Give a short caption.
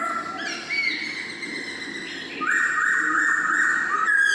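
Black-throated laughingthrush (poksay Hongkong) singing a series of clear whistled notes. They soften briefly.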